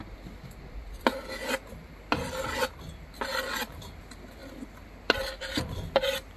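A kitchen knife scraping along a wooden cutting board, sweeping chopped onion off the board into a pot, in about six short strokes; the loudest stroke comes near the end.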